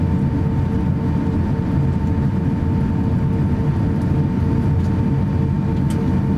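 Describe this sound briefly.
Cabin noise inside a taxiing Airbus A350-900: a steady low rumble with two steady whining tones running through it, and a few faint ticks.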